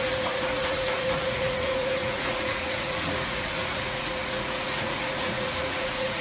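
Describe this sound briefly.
Pet grooming blower dryer running steadily, blowing air through its hose into a dog's thick coat: an even rush of air with a constant whine.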